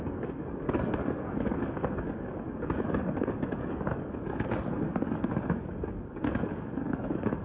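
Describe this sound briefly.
Aerial fireworks display going off continuously: many irregular overlapping bangs and crackles over a steady low rumble, with no pause.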